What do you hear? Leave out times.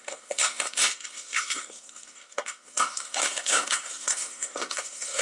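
Cardboard packaging handled by hands: a printed sleeve slid off a small box and the inner box's flaps opened, giving scattered scrapes, rustles and sharp clicks and taps.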